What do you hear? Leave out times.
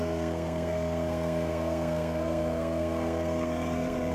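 Yamaha 4 hp single-cylinder outboard motor running steadily at cruising throttle, pushing the inflatable boat along, with water rushing past the hull.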